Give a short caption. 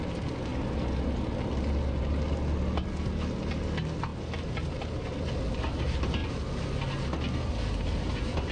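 Fried rice sizzling in a hot wok while a metal ladle scrapes and clacks against the pan in frequent short strokes.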